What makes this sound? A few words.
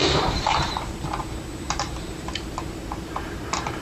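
clicks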